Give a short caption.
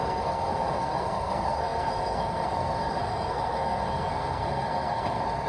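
Sound-equipped HO scale model diesel locomotive playing its engine sound through its small speaker: a steady running note with a whine over a hiss.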